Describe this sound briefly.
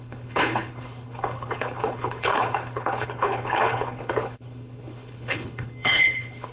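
Clicks and light clatter of a plastic drill case's latches being opened and the tools inside being handled.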